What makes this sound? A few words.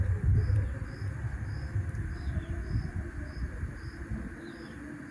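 insect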